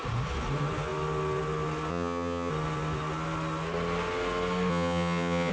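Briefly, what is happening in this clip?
Rotax 800 E-TEC two-stroke twin snowmobile engine with a D&D Y-pipe, run on a dyno.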